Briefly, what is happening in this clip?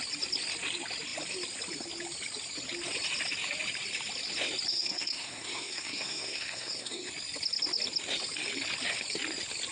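Pond water sloshing softly as a man wades through it and sweeps a fish landing net.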